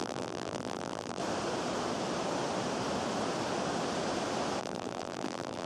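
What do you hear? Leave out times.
The Vydra, a boulder-strewn mountain river, rushing steadily over rocks.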